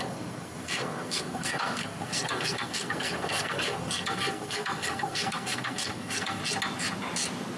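12 mm ratcheting spanner clicking in quick, uneven runs of short strokes as a bolt is tightened.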